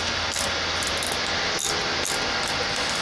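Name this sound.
wrench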